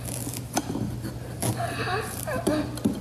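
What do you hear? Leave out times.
Kitchen knife cutting into a pumpkin's rind and flesh: faint, irregular scraping and small crunching clicks, over a low steady hum.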